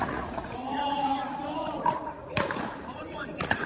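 A voice holds one drawn-out, steady note for about a second, then a couple of sharp pickleball paddle hits on the plastic ball as a rally goes on.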